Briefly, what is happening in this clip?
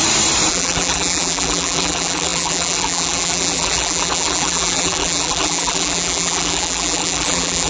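GooDa TH-460NC twin-head duplex milling machine running: a steady, even mechanical noise with a constant high hiss over it.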